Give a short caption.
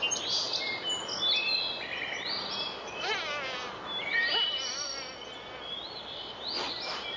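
A chorus of animal calls: many short rising and falling chirps.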